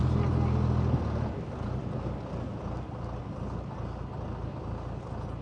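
Boat engine running with a steady low drone that eases off about one and a half seconds in, leaving a lower rumble with wind on the microphone.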